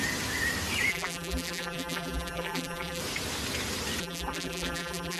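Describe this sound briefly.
Caged birds chirping.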